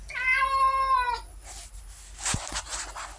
Sound effects > Animals
Cat's meow1
This is my cat's meow